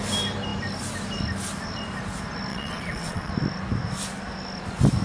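Outdoor ambience: a steady low rumble with a short high chirp repeating about every half second and a few scattered faint chirps, then a low thump near the end.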